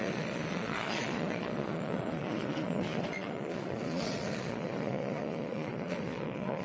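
A train of railway oil tank wagons rolling past: a steady noise of steel wheels running on the rails, with occasional clicks as the wheels pass over rail joints.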